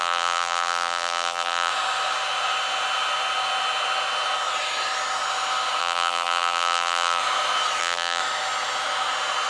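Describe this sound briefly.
Handheld electric heat gun blowing hot air over wet epoxy resin: a steady rushing noise with a constant fan whine.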